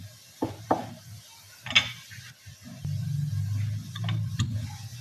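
Wooden rolling pin rolling dough on a round board: a few sharp knocks of the pin against the board, then a steady low rumbling from about three seconds in as the pin is rolled back and forth.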